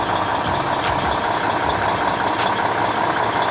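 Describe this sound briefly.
International 9300 Eagle semi-truck's diesel engine idling steadily.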